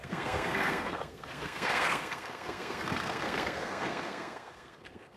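Wind on the microphone: a rushing noise that swells and fades several times, dies down near the end, and is followed by a sharp click.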